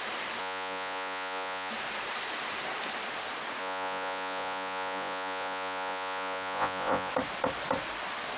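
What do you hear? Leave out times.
A forest stream running steadily over rocks.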